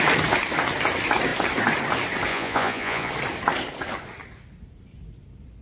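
Audience applauding, many hands clapping at once; the clapping dies away about four seconds in, leaving quiet room tone.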